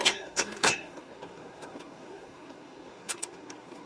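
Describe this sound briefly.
Stick (arc) welder laying a series of short tack welds on steel angle and plate.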